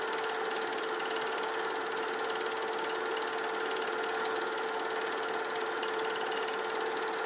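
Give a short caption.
Film projector running steadily: an even mechanical whir with a constant pitched hum that does not change.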